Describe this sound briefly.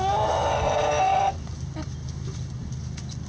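Chickens calling.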